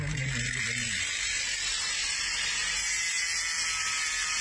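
Small electric angle grinder running, its cutting disc grinding through a piece of bone stuck in a dog's mouth, a loud steady high hiss. A voice is heard briefly at the start.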